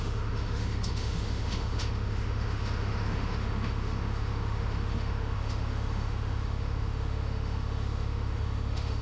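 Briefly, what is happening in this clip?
New Flyer D40LFR city bus's diesel engine and drivetrain heard from inside the cabin: a steady low drone with a few sharp rattles.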